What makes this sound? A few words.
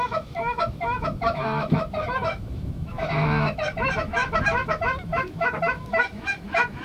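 goose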